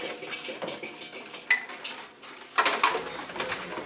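Metal dishes, a colander and a tray knocking and clinking as they are washed by hand in basins. There is a sharp ringing clink just under two seconds in and a short clatter near three seconds.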